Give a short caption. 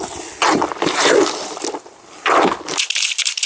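Breathing Mobile Washer's plunger pumped by hand in a bucket of soapy water and cloth diapers.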